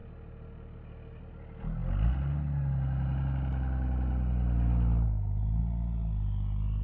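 Second-generation Dodge Ram's 5.9 Cummins inline-six turbo diesel idling, then revving up hard about one and a half seconds in as the truck pulls away, and easing back off near the end. The engine is running again after the truck sat parked for years.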